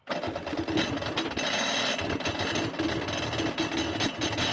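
Electric starter cranking a 2001 Sea-Doo XP's 951 two-stroke twin for about five seconds without it firing; the cranking starts suddenly and cuts off abruptly near the end. The engine turns over by itself with only the DESS key on and the start switch untouched, a fault the owner puts down to a fried MPEM computer.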